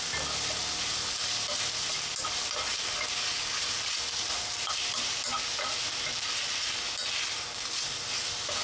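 Rice cakes, beef, onion and shiitake mushrooms being stir-fried with a wooden spoon in a hot frying pan, just seasoned with soy sauce: a steady sizzle with frequent sharp clicks and scrapes of the spoon against the pan.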